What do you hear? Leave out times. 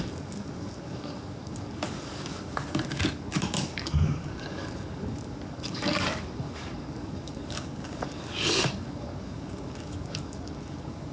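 Knife cutting a fillet off a crappie on a plastic cutting board.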